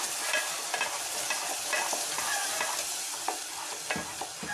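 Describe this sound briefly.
Wooden spoon stirring hot caramel sauce, with butter and cream just mixed in, in an aluminium saucepan.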